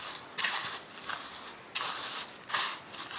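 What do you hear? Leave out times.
Fingers pressing and mixing fine pool sand into a lump of glue slime in a plastic tub.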